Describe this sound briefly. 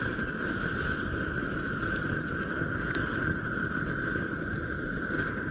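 Propane burner running: a steady low rushing noise with a constant high whistle.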